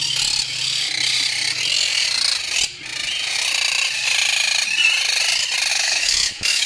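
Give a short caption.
Many caged small parrots, such as budgerigars and parakeets, chattering and chirping at once in a dense, unbroken twitter.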